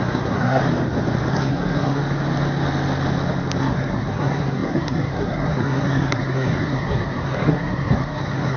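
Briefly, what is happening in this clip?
Snowmobile engine running steadily with a constant hum while the machine rides along, heard from the snowmobile itself.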